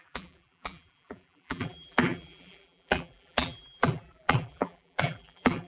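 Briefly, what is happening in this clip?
Hatchet chopping into a small wooden block on a chopping stump, rough-hewing a carving blank. A few light taps come first.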